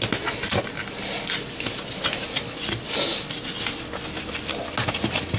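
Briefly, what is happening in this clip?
Hands handling a cardboard box close to the microphone: scattered scratches, rubs and light taps of fingers on card.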